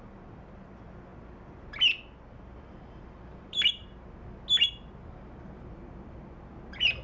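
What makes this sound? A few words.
budgerigar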